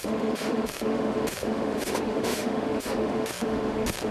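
Gas-shielded MIG welder with solid wire laying a weld on a stainless exhaust pipe and tip: a steady sizzling hiss that flares in short bursts about twice a second as the bead is stitched. The heat is turned down, so the weld runs smoothly instead of blowing holes.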